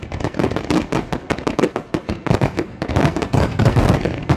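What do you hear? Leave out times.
Fireworks display heard at the launch site.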